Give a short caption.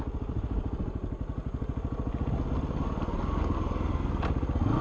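Dirt bike engine running under load on a trail ride.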